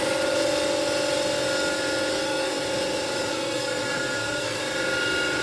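Electric vacuum pump running with a steady hum, drawing suction through an airplane-style vacuum toilet.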